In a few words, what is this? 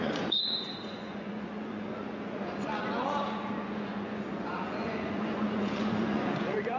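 whistle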